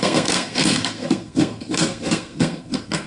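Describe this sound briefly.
Marbles clicking and rattling down a small wooden marble run with plastic spiral tracks, in quick irregular taps.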